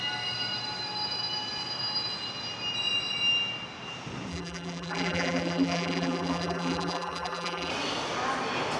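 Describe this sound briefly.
A Seoul Subway Line 7 train pulls into the station and brakes to a stop, its motors whining in several tones that slide and fall as it slows.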